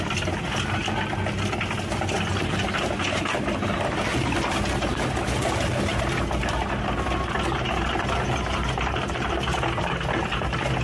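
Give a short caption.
A flock of fancy pigeons pecking grain from a metal feeding dish: a fast, continuous clatter of many beaks striking the pan.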